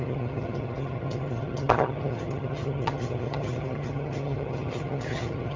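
Silicone pastry brush dabbing and stroking milk onto a sheet of puff pastry: faint soft scratchy strokes and light taps, with one sharper tap about one and a half seconds in, over a low steady hum.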